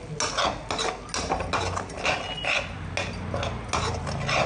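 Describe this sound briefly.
Perforated steel spatula scraping and clinking against a kadhai while stirring a thick tomato-chilli masala as it fries, in short, irregular strokes.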